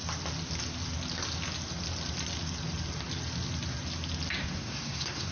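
Minced beef frying on a tawa, a steady sizzle with a few sharp crackles now and then.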